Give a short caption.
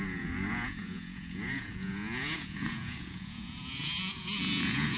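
Several motocross dirt bikes riding laps, their engines revving. The overlapping engine notes repeatedly rise and fall as the riders accelerate and ease off.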